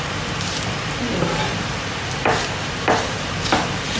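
Steady sizzle of chicken livers and gizzards frying in a pan. Over it, a chef's knife slicing leeks on a plastic cutting board gives four sharp taps in the second half, about one every half second or so.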